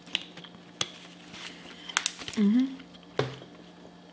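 Close-up eating sounds of cheeseburger fries: scattered mouth clicks and light taps, with a short hummed voice sound about two and a half seconds in.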